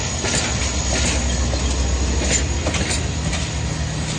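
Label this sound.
passenger train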